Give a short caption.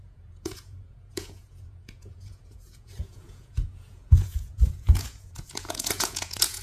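A few light clicks of trading cards being handled.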